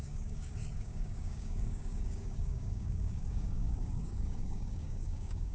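Car driving slowly, heard from inside the cabin: a steady engine hum over a continuous low rumble of road noise.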